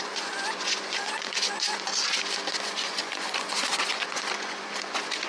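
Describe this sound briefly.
Yorkshire terrier puppies scrabbling and tussling on newspaper: a constant patter of small scratches, clicks and paper rustles, with a few brief high squeaks.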